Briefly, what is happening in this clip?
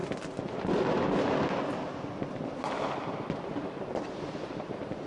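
Fireworks going off.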